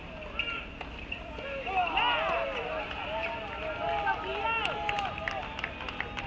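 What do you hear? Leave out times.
Live court sound at an outdoor college tennis match: distant voices of players and people around the courts, with scattered sharp clicks of ball strikes and footwork.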